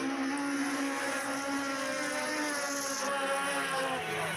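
Several autocross race cars running flat out together, their engines at high revs; one engine's pitch slides down near the end as it lifts off or passes.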